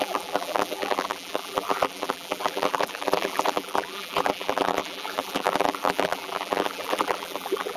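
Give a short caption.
Rain falling on standing floodwater: a dense, irregular spatter of small drop impacts at a steady level.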